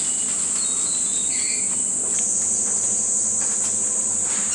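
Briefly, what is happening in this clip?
Rainforest ambience.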